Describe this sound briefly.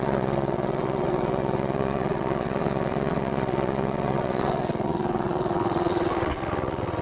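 Mygale 500 micro excavator's small engine running steadily, driving the hydraulic boom as it lifts a suspended engine block.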